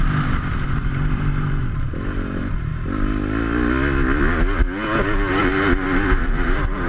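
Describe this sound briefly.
Yamaha YZ250F's single-cylinder four-stroke engine revving up and down again and again as the motocross bike is ridden hard round a dirt track, with knocks and clatter from the bike over the bumps, heard from a helmet-mounted camera.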